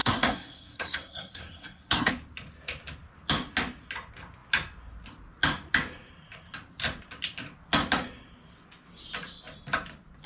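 A click-type torque wrench, set at 60 ft-lb, ratcheting on the crown-wheel bolts of a Mini A-series differential. It gives a run of sharp metallic clicks at irregular intervals as the bolts are tightened.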